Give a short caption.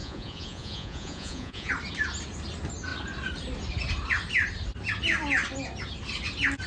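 Outdoor birds calling on and off: short, sharp chirps, often in quick runs of two to four.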